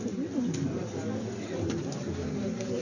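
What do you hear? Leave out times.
Indistinct chatter of several people talking at once in a room, with a few light clicks.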